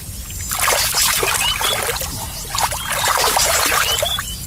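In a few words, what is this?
water splashing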